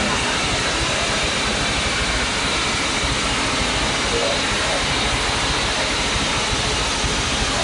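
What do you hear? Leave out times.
Amusement-park train pulling into a station.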